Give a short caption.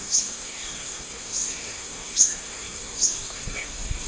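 Birds chirping outdoors.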